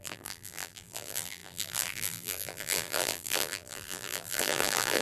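A paper gift bag and its wrapping being opened by hand: irregular crinkling and tearing rustles, louder near the end.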